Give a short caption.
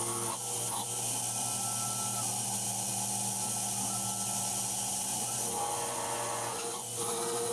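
CNC milling machine cutting mild steel with a quarter-inch four-flute carbide endmill spinning at about 8,000 rpm, making a steady high cutting hiss.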